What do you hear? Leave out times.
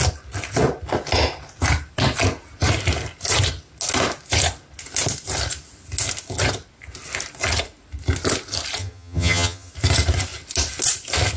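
Pink fluffy slime studded with small beads, kneaded and squished by hand. It gives a run of irregular sticky crackles and pops, some louder snaps among them.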